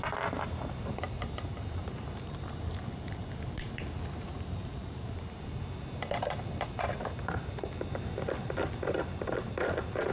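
Small screws being handled and driven into the back of an LED light housing with a hand screwdriver: faint scattered clicks and scrapes, one sharp click about three and a half seconds in, then a run of quick light ticks through the second half.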